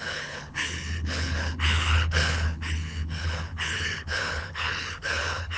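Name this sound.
breathing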